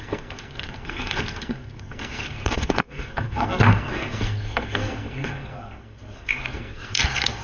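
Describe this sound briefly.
Irregular clicks, taps and knocks of screwdrivers and plastic parts being handled against a washing machine's metal base frame as its drain pump is worked loose.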